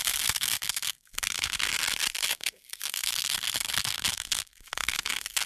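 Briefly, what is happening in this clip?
Wide hook-and-loop (Velcro) tape being peeled apart by hand again and again: a crunchy, crackling rip as the hooks pull out of the loops.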